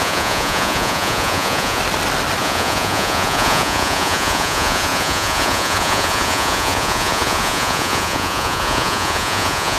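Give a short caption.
Steady rain falling on a tent, an even hiss of drops on the fabric with no let-up.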